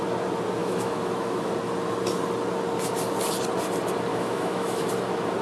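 Steady mechanical hum, like a fan or air conditioner. Over it come faint crinkles and light scrapes as a sticker sheet and a thin metal heart-shaped tin lid are handled, clustered about three to three and a half seconds in.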